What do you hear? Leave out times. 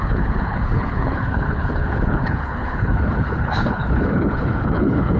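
Heavy 6x6 military truck engine running steadily at idle, mixed with wind buffeting the microphone.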